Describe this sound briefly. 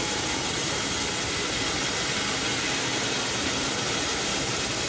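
Band sawmill running steadily as its blade saws lengthwise through a large log, a loud continuous machine and sawing noise.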